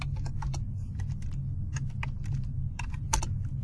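Computer keyboard being typed on: irregular key clicks coming in small runs, over a low steady hum.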